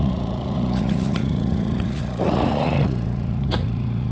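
Small gasoline portable generator running at a steady hum. A brief scraping rustle comes about two and a half seconds in.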